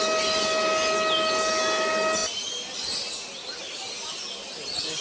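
The bird park's passenger train running with a steady pitched hum, which stops abruptly about two and a half seconds in along with its rumble. Small birds keep up a chirping at the nest colony.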